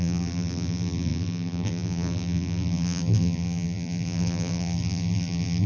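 A small engine running steadily with a fast, even putter that starts and stops abruptly.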